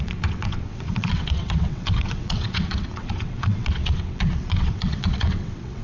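Typing on a computer keyboard: a quick, uneven run of key presses that stops about a second before the end.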